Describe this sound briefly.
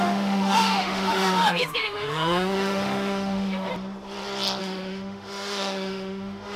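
Two Can-Am side-by-side UTVs tethered by a tow strap, both in high range, spinning a donut together on snow-covered ice.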